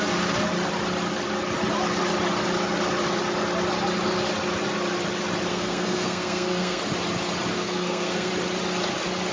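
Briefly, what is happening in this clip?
Motorboat engine running steadily with an even hum, water rushing along the hull.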